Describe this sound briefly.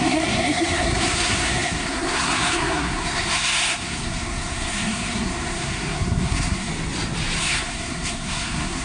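EU07 electric locomotive howling with a steady two-note whine as it comes up to the platform.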